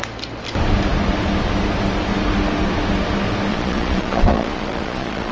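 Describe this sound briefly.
Factory workroom hum with a few sharp light clicks as earbuds are set into plastic trays.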